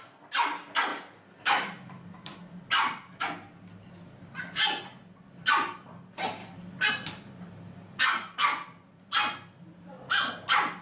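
French bulldog puppy barking repeatedly in short, high yaps, often two or three in quick succession, some twenty in all.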